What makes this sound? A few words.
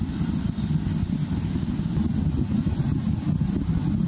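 furnace burner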